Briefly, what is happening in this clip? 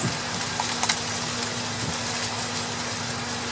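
Fillet knife working through a yellowtail snapper, making irregular small clicks and scrapes as the blade runs along the backbone and rib bones and touches the wooden board, over a steady faint hum.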